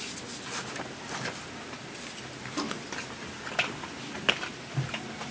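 Papers being handled, with scattered light clicks, taps and rustles and a few sharper knocks, against quiet room tone.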